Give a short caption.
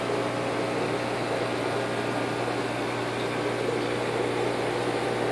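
Aquarium filter running: a steady low electrical hum under an even hiss, with no change in level.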